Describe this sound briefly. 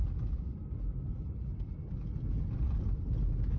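Low, steady road rumble of a car driving on city streets, heard from inside the cabin, with scattered short clicks and rattles.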